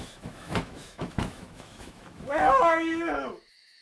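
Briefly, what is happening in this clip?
Rustling and soft knocks as bedding is handled.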